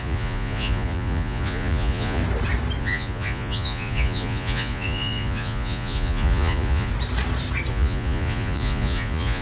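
A flock of small aviary finches chirping and calling: many short, high cheeps and tweets overlapping at random, with a few louder chirps standing out.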